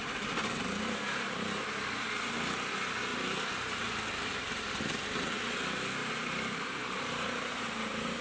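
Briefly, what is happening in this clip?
Small engine of a mini tractor running under load as it is driven through deep mud and water, its note surging and easing unevenly.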